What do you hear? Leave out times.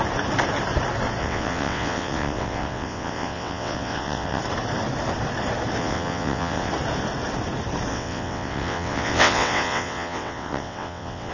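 Vekoma Junior steel roller coaster train running along its track.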